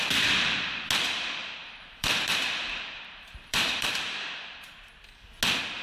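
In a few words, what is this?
pistol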